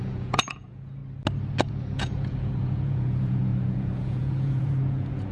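Four sharp knocks of a metal axe head striking and prying into a beetle-infested log, bunched between about one and nearly two and a half seconds in. Under them runs a steady low motor hum.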